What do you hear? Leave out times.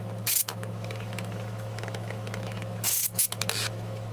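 Hand work on a Cummins 6BTA engine's belt idler pulley on a galvanized steel worktop.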